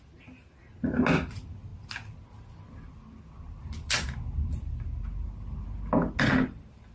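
A few sharp clicks and knocks from handling scissors and flower stems on a table, the loudest just over half a second in; a scissors snip through a flower stem about three and a half seconds in, and a quick double knock near the end as the scissors are put down.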